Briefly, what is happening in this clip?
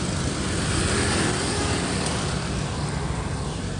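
Motorcycle on the move in city traffic: steady wind rush on the rider's camera over engine and road noise, with other vehicles around.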